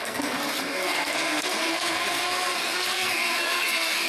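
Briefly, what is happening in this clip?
Zip-line pulley trolley running along a steel cable, a steady whir that grows louder as the rider comes close.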